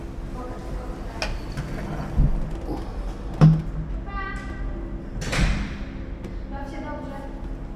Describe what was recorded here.
recording the elevator sounds, Center of Contemporary Art Torun